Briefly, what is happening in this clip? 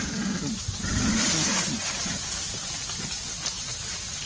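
Monkeys in a tree.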